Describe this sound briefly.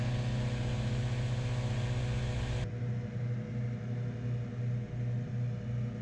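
Engine-driven balloon inflator fans running steadily at full power.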